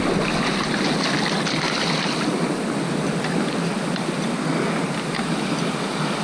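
Steady wind noise over open water, with a few faint ticks.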